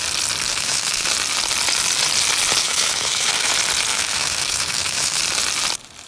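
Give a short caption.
Flour-coated hake steaks sizzling loudly in hot oil in a grill pan: a dense, crackling hiss.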